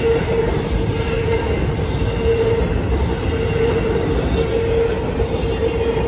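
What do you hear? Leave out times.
CSX intermodal freight train passing at speed: a steady rumble of railcar wheels running over the rails. A wavering high tone comes and goes over it.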